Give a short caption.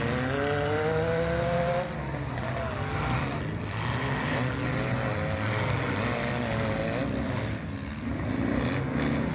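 Several compact demolition-derby cars' engines revving hard, again and again, their pitch rising and falling.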